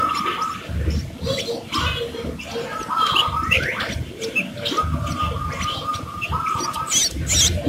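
Two-week-old long-tailed shrike nestling giving rapid, high-pitched begging chirps, which come thickest near the end.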